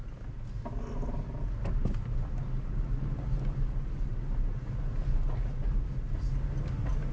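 Toyota Tacoma pickup crawling over rock ledges into a creek crossing, heard from inside the cab: a low, steady rumble of engine and tyres on rock, with a few faint knocks.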